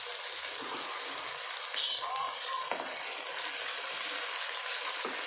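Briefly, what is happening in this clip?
Red chilies and garlic sizzling in hot oil in a stainless-steel wok: a steady frying hiss with scattered pops.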